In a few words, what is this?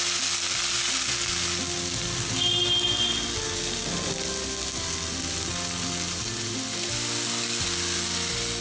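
frying food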